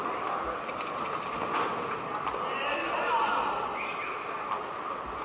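Reining horse loping on the dirt of an arena, its hoofbeats under a steady hum of arena background noise, with a few sharp clicks.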